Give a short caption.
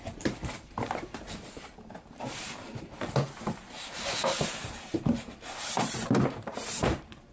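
HP DeskJet 2720 printer being slid out of its cardboard carton: the box and packaging scrape and rub, with a series of sharp knocks.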